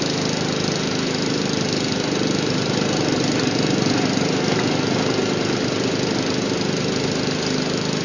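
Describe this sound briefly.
A small engine running steadily with a constant mechanical drone.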